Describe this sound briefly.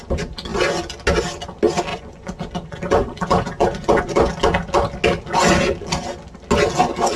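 Kitchen utensil scraping and knocking over and over, with spells of quick strokes, over a steady hum.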